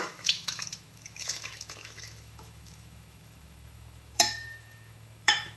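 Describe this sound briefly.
Milk poured from a stainless steel measuring cup into a stainless mixer bowl of thick peanut butter batter: faint splashing and dripping, with a few sharp metal-on-metal clinks of the cup against the bowl.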